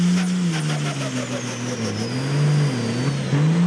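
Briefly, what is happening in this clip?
Pro Stock pulling tractor's turbocharged diesel engine held at a steady high speed.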